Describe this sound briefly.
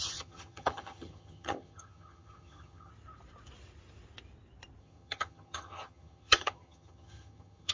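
Scattered clicks, knocks and a brief scrape of hands and a belt working against metal parts in a VW 1.9 TDI engine bay as a replacement belt is slipped onto the alternator and tensioner pulleys. The knocks are irregular.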